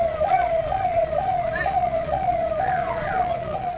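Police vehicle siren sounding a repeating tone that slides down in pitch and snaps back up, about two cycles a second.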